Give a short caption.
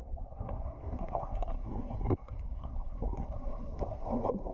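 Muffled underwater noise picked up by an action camera held below the surface: a steady low rush of water with scattered clicks and knocks, dull and without treble.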